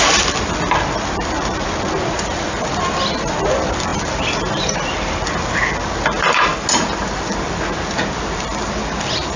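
Burger patties and thin meat slices sizzling over charcoal on a grill, a steady faint hiss. A couple of sharp clicks about six and a half seconds in.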